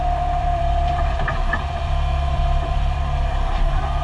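Compact excavator's diesel engine running under working load, heard from inside the cab, with a steady whine over its low rumble. A few short clanks about one and a half seconds in and a knock near the end as the machine swings and works.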